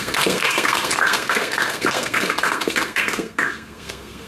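Audience applauding after a talk: a run of clapping that starts a moment in, lasts about three and a half seconds and stops fairly abruptly.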